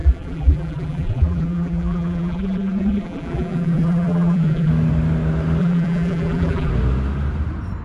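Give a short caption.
Sydney Trains M-set Millennium electric train moving off, its traction motors whining and rising in pitch in steps, over a low rumble.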